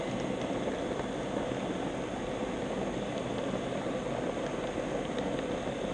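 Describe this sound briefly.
HO scale model tram's motor and wheels running steadily along the track, a continuous whirring rumble.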